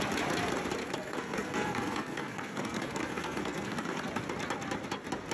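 Arena crowd banging inflatable thundersticks together in a fast, steady rhythm of several sharp claps a second over cheering. The clapping stops near the end.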